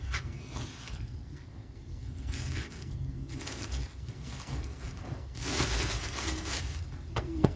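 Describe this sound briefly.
A dove cooing.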